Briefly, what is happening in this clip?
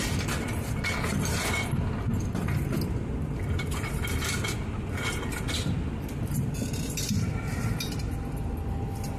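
Metallic clinking and clattering from handling a bus's rear dual wheel and its tools.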